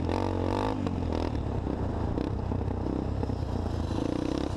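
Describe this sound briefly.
Three-wheeled ATC's engine heard from on board, running hard, its pitch rising and falling again and again as the rider accelerates and shifts, with a few short knocks from the machine over the rough track.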